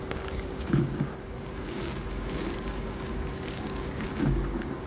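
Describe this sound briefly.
Hands squeezing and crumbling dyed gym chalk in a bowl of loose chalk powder: a continuous soft powdery rustle, broken by a handful of short, louder crunches as lumps of pressed chalk give way. A faint steady hum lies under it.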